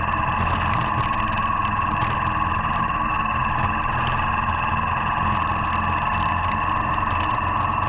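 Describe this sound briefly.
Motorcycle engine running steadily under way on a gravel road, picked up by a camera mounted low on the bike beside the front wheel.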